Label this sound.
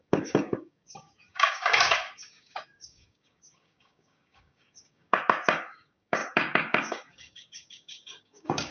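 tapping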